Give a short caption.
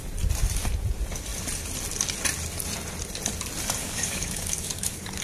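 Scattered light clicks and rustling of loose stones and dry brush on a scree slope.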